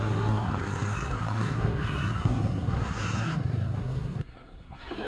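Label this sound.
vehicle engine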